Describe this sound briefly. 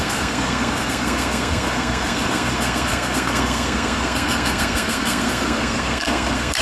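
Soft scratching of a 6B graphite pencil shading on sketchbook paper over a steady background hum.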